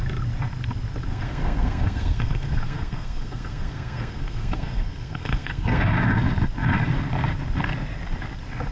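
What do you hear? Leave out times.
Water splashing and sloshing beside a plastic kayak as a red drum is scooped into a landing net and lifted aboard.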